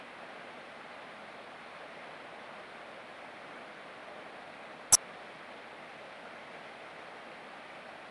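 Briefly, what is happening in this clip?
Steady rush of flowing water.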